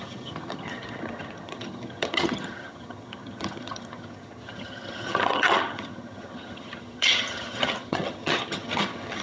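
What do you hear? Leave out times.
Hard plastic parts of a hand-pump fluid extractor being handled and taken apart: irregular clicks, creaks and knocks as the pump lid is worked loose from the canister.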